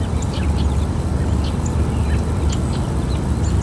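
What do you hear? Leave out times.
Songbirds chirping.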